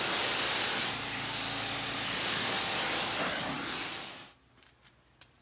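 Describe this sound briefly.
Pressure washer spraying water onto a side-by-side's plastic body panels: a loud, steady hiss with a constant hum underneath, rinsing off the degreasing soap.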